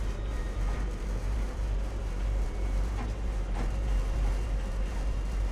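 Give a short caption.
An old truck driving, heard from inside its cab: a steady low engine and road rumble.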